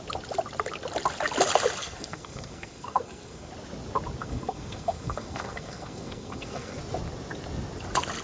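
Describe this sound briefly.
Choppy water lapping against a small boat's hull.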